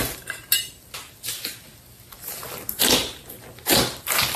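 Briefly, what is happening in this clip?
Hands squeezing, folding and stretching a large mass of glossy slime with clay mixed in, giving irregular sticky crackles and pops.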